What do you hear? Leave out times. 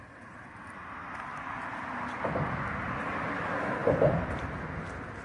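A road vehicle passing by.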